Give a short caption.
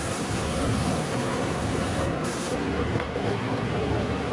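Wood lathe spinning a wooden blank while a hand-held turning tool cuts and scrapes its inside in a finishing cut, a steady rasping hiss over the lathe's motor hum. The cutting hiss drops away briefly several times.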